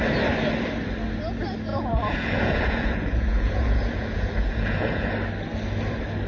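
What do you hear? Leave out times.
Beach ambience: wind on the microphone and waves washing in, with distant voices and a low steady hum.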